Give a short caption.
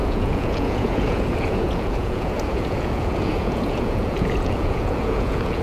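Wind buffeting the microphone outdoors: a steady low rumble with a few faint ticks scattered through it.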